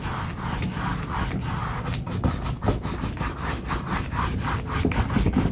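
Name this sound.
paintbrush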